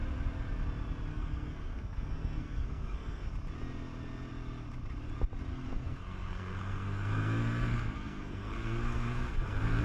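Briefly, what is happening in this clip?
Husqvarna dirt bike engine running and revving, its pitch stepping up and down through gear changes.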